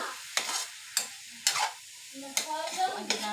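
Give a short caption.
Spatula scraping and clinking against a wok as diced meat is stirred, over the sizzle of the meat frying in oil as it is browned.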